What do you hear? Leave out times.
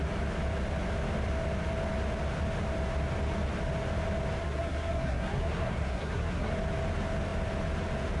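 Hyundai-built diesel engine of a container ship running steadily: a loud, even low rumble with a constant whine above it.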